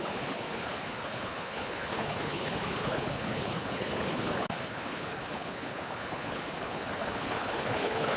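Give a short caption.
Caribbean Sea waves breaking and washing over rocks and a stone breakwater: a steady rush of surf.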